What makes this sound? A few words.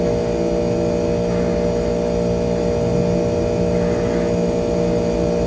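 hum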